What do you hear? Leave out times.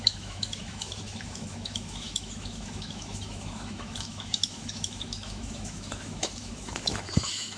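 A Shiba Inu licking and eating from a stainless steel bowl: a steady run of quick, wet licking and smacking clicks.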